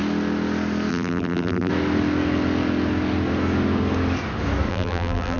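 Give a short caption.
Drag-racing cars running down the strip in pairs, their engines at full throttle with pitch climbing through the gears and dropping back at each shift.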